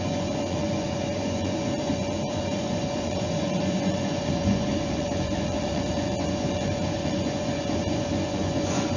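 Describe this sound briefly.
Train running along the track, heard from the front cab.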